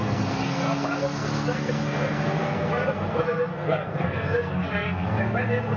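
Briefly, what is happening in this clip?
Engines of several junker race cars running laps on a paved oval, their pitches rising and falling over one another as they lap and pass by.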